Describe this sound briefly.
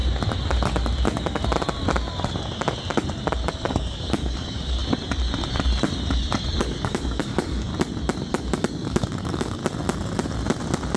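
Fireworks display going off without a break.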